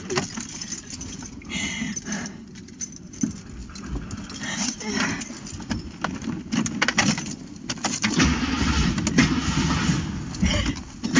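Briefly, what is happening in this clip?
Film soundtrack: scattered clicks and rattles inside a car.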